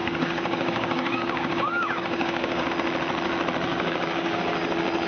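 Helicopter flying low overhead, its rotor beating in a steady rapid chop over a continuous engine hum.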